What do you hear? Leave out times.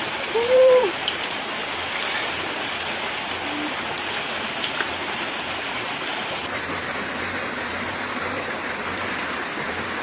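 Steady rushing of flowing water.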